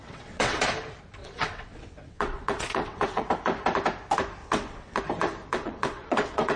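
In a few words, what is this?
knocking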